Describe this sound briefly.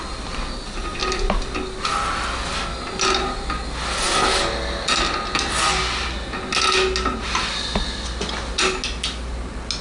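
Irregular clinks, taps and scrapes of metal hand tools and engine parts being handled during engine assembly.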